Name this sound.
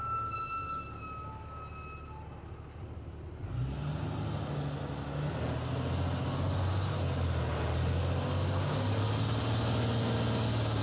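bus engine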